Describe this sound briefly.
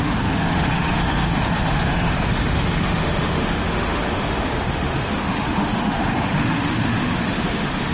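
Union Pacific freight cars rolling past at steady speed: a continuous rumble and rattle of steel wheels on rail that swells and eases.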